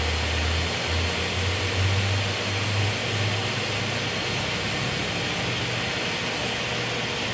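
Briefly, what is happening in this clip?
Delta table saw running and ripping long wooden boards.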